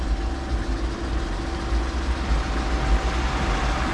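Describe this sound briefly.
Street traffic: motor vehicles passing over a steady low rumble.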